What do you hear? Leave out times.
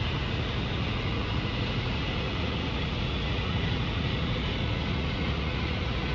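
EZ Boardwalk 40 band sawmill cutting a slab off a log: the engine runs steadily under load beneath the steady hiss of the band blade and spraying sawdust.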